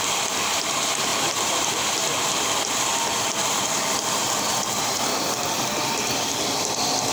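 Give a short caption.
Water gushing from a tube well's discharge pipe into a concrete tank, a steady rushing splash.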